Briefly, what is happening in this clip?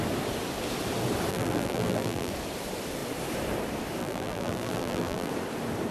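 Ocean surf.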